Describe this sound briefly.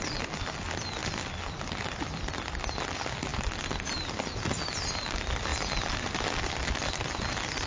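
Steady rain, with a dense patter of individual drops striking close by.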